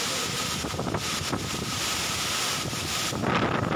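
Heavy rain and gusting wind, with the wind buffeting the microphone; it gets louder and gustier about three seconds in.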